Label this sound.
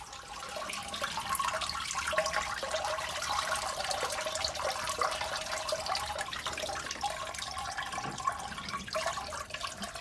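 whey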